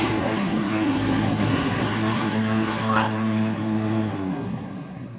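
Corded electric hover lawnmower motor running with a steady hum. Near the end its pitch falls and the sound fades as the motor runs down.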